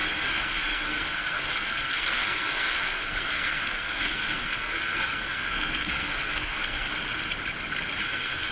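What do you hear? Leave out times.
Fast river water rushing and churning around a kayak in choppy rapids, heard close from a camera on the boat, with low wind rumble on the microphone.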